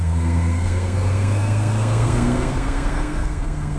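Yamaha Fazer motorcycle engine pulling under acceleration, its pitch climbing steadily. About two seconds in the pitch drops as it shifts up, then climbs again.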